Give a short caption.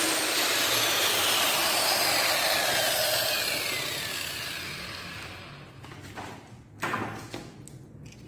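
Electric power saw cutting through a wooden slat.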